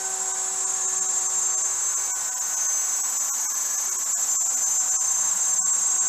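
Router spinning in the SHARK RS1000 Pro CNC router table, its bit cutting a biscuit slot into the face of a wooden board while the fence moves the board automatically. It makes a steady high-pitched whine that gets a little louder about a second in.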